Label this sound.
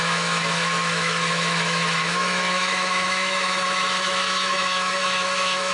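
power saw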